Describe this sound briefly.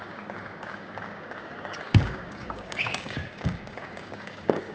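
Table tennis rally.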